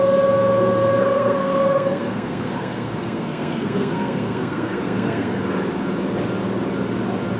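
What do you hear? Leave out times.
Keihan 2600-series electric train standing at a station platform, humming steadily.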